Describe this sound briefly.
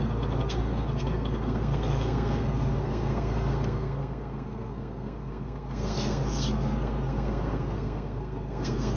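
A Trabant 601's two-cylinder two-stroke engine running with road noise, heard from inside the cabin while driving.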